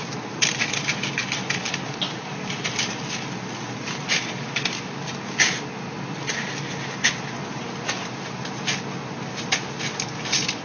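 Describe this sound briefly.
A ferret digging in a plastic tub of long-grain rice: grains rustling and scattering, with frequent sharp ticks and clicks.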